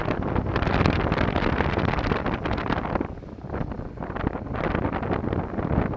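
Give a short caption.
Wind buffeting the microphone of a moving motorcycle, a rough, fluttering rush.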